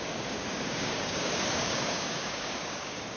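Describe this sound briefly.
Ocean surf.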